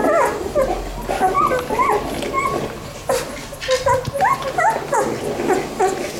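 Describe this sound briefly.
Eleven-day-old golden retriever puppies whimpering and squeaking, many short, high, overlapping whines that slide up and down in pitch.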